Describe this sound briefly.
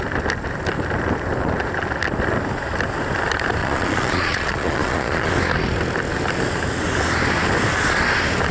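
Wind buffeting the microphone of a camera on a moving bicycle, mixed with the bicycle's rolling noise and frequent small knocks.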